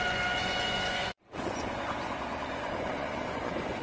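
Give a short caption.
Concrete mixer truck running, a steady rumble with a held multi-tone whine.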